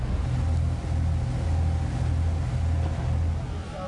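Motor launch's engine running with a steady low drone, wind and water noise over it. The drone swells about half a second in.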